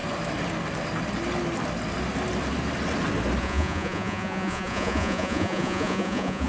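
UD Quester tanker truck's diesel engine running hard under load while trying to climb a slippery mud slope, its revs swelling and easing, with the rear wheels slipping.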